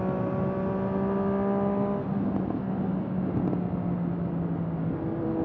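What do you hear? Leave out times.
Triumph Street Triple RS 765 cc inline-three engine through an Akrapovic slip-on exhaust, heard from the rider's seat while riding. The engine note climbs slowly under throttle, breaking off and picking up again several times.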